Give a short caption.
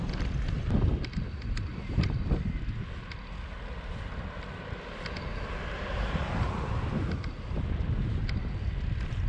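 Wind buffeting the microphone, a gusty low rumble.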